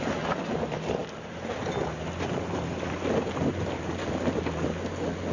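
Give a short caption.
Land Rover Discovery's engine running steadily under load as it crawls up a rocky dirt track, with tyres crunching and stones crackling and clicking under the wheels.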